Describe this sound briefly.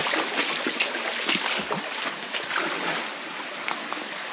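Shallow forest stream running over rocks, with footsteps splashing and sloshing through the water and many small knocks and rustles of brush.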